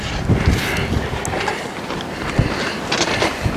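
Wind buffeting the microphone as a low, uneven rumble, with a few short knocks or crunches in the second half.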